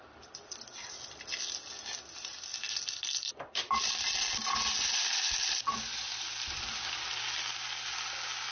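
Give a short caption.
Food sizzling and frying in a stainless-steel pot.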